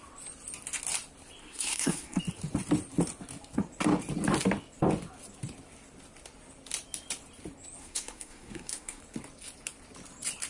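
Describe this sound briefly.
Hands and a knife stripping the fibrous outer layers from a tuhau (wild ginger) stalk and a torch ginger flower.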